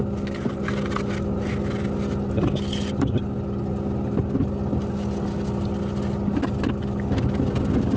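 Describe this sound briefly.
Steady low machine hum with a few fixed tones, unchanging throughout.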